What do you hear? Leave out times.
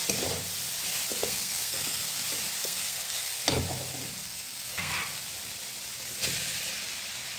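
Vegetables sizzling in oil in a wok while a spatula stirs and scrapes them. The sizzle slowly fades.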